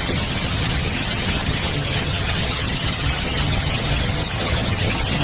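Steady high-pitched insect drone, one unbroken tone, over a low rumble, with a brief low thump just after the start.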